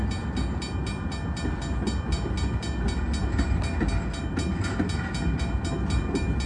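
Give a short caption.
Freight train of tank cars and steel-coil cars rolling steadily through a road grade crossing, a low continuous rumble of wheels on rail.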